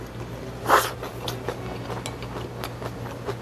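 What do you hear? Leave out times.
Close-miked mouth sounds of a person chewing a bite of kimchi and rice.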